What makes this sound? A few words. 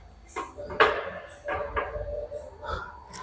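weightlifter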